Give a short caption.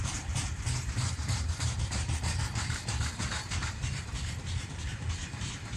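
Tarpaulin-covered freight wagons rolling past on the rails.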